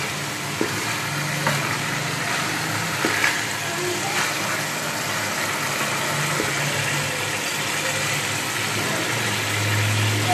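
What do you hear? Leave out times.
Cubed potatoes and minced beef frying in a metal pot, sizzling steadily while the potatoes are browned in the oil.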